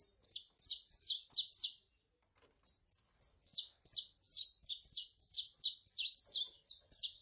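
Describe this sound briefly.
Saffron finches, a female calling and a male singing: long runs of quick, sharp, high-pitched notes.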